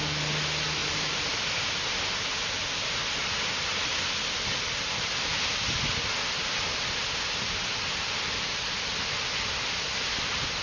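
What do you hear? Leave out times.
Wailua Falls' twin streams plunging into their pool: a steady, even rushing roar of falling water.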